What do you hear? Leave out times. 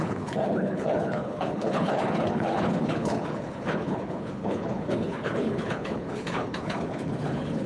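Loaded freight cars of a long train rolling slowly past at a crawl, their wheels clicking and clattering on the rails in an uneven, continuous rumble that swells at times.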